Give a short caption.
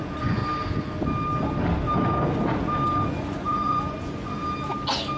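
A reversing alarm beeping at an even pace, one steady high tone switching on and off, over a low engine rumble.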